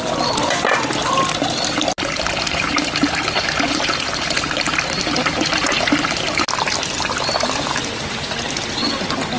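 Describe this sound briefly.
Water pouring from a pipe spout into a concrete trough, a steady trickle and splash, as a whole fish is rinsed under the stream.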